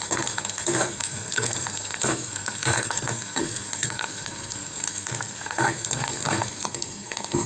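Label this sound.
frying pan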